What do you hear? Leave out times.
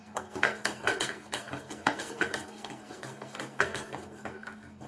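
A wire whisk beating semolina cake batter in a steel bowl, mixing in freshly added oil: a fast run of clinks and scrapes against the metal.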